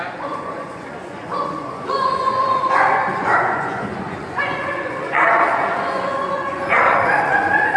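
A dog yipping and whining excitedly in a string of high, drawn-out cries that grow louder from about one and a half seconds in.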